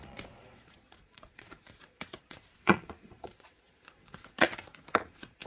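A deck of tarot cards being shuffled by hand: a run of light, irregular clicks and riffles of card stock, with a sharper slap of cards about two and a half seconds in and a few more near the end.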